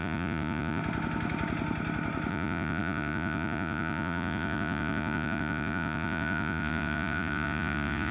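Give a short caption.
A two-wheel walking tractor's single-cylinder diesel engine running steadily under load with a rapid knocking beat as it hauls a trailer of rice sacks through deep mud. The engine speed wavers briefly a couple of times.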